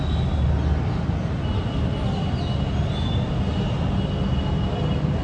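Outdoor background noise: a steady low rumble, with faint high bird chirps and whistles above it.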